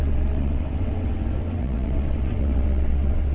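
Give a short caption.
Doosan DX55 mini excavator's diesel engine running steadily under working load while the boom and bucket dig and dump soil, a deep continuous hum with a whining tone above it that wavers in pitch as the hydraulics work.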